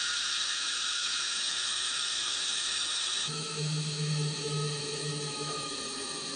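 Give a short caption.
Small electric drill running steadily as its twist bit bores through a short piece of hot-glue stick.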